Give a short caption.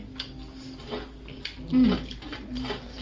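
A person chewing a bite of fish fry with a hard fried coating, with faint small clicks and mouth noises.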